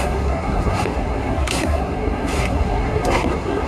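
Long metal spatulas clinking and scraping against a large metal kadai as a batch of pasta is stirred, with sharp clinks roughly once a second, over background voices and street noise.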